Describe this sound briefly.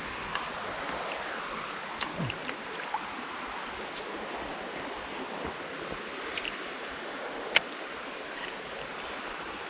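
Steady, quiet rush of a shallow creek flowing over rocks.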